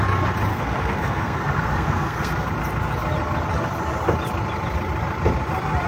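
A vehicle engine idling with a steady low rumble. A faint knock comes near the end.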